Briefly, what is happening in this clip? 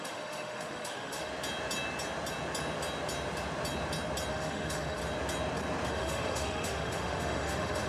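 CN freight train passing close by, led by two GE ES44AC diesel-electric locomotives whose GEVO-12 V12 engines run loud and steady over the wheel and rail noise.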